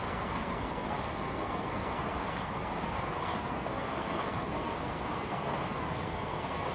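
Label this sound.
river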